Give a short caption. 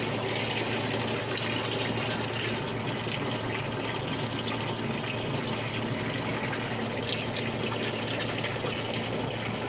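A stream of water pouring into the plastic wash tub of a Praxis 10 kg twin-tub washing machine, filling it for the rinse: a steady rushing splash over a low steady hum.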